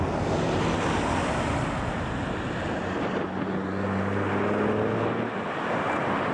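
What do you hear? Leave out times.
Boeing 777 jet airliners on landing approach. Their engines make a steady jet noise with whining tones.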